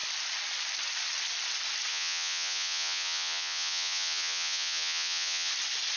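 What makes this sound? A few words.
fountain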